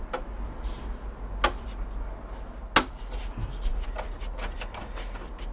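Hands handling and pulling at a loose wiring connector in a car's engine bay: a few light clicks and rubbing, the sharpest click about two and a half seconds in, over a steady low hum.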